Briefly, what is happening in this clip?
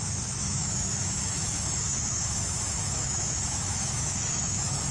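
Steady outdoor ambience.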